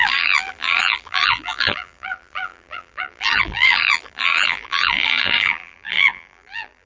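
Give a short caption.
A goose honking over and over in short runs of calls.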